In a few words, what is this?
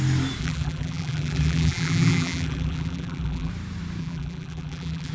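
road traffic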